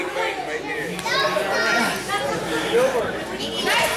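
Wrestling crowd at ringside, many voices talking and calling out over one another.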